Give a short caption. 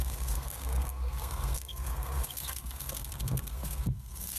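Broody hen clucking over her two-day-old chick in a straw nest, under a steady low rumble.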